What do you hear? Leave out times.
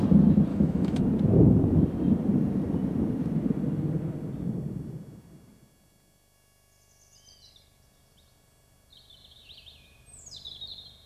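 Birds chirping in short, high calls in woodland.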